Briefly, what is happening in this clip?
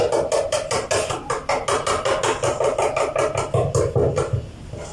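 Egg and milk being beaten with a fork.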